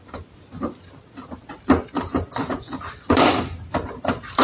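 Handling noise from a small LED TV being reassembled and turned round: scattered light clicks and taps, with two louder knocks about three and a half and four and a half seconds in.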